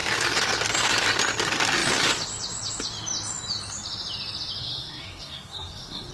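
Mostly quiet, with a faint crackly rustle lasting about two seconds as baked meringue shells are handled on baking paper. This is followed by a run of faint, quick, high bird chirps.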